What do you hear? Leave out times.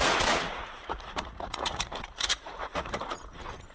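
A semi-automatic pistol firing, heard close and loud, in quick strings of several shots with short pauses between the strings.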